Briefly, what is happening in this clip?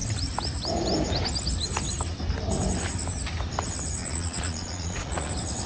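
Small birds chirping, with quick falling notes and high repeated twitters, over scattered light knocks of a horse's hooves.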